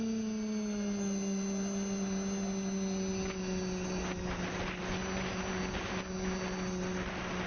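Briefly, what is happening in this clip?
Multicopter's electric motors and propellers humming as it takes off and climbs, the pitch dipping and rising a few times with throttle changes before settling into a steady drone.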